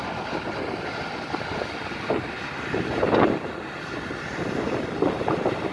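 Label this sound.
street sweeper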